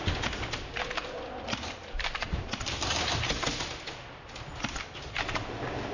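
Airsoft guns firing in a game: irregular sharp clicks and snaps, some close together in short spells, over a noisy background.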